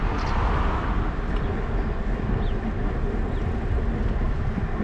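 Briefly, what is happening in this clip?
Steady wind rumble on the microphone and road noise while riding a bicycle along a road.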